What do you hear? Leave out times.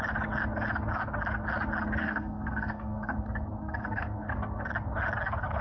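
A loud breeding chorus of wood frogs in spring: many short, clucking, duck-like calls overlapping in a dense, continuous chatter.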